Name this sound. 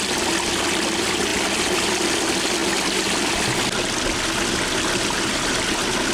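waterfall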